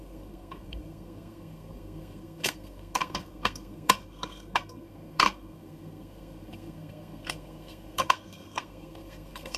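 Kitchen clatter: sharp clinks and knocks of dishes and utensils being handled over a steady low hum. A cluster of them comes about two and a half to five and a half seconds in, and a few more near the end.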